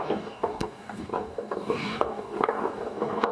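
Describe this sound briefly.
Irregular metal clinks, knocks and rubbing as a belt-tightener part is worked by hand into the base of a surface grinder.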